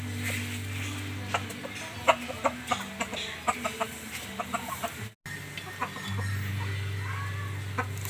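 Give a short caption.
Domestic chickens clucking in short, sharp notes.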